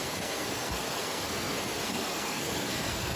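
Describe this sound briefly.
A large waterfall's falling water, a steady, dense rush of noise.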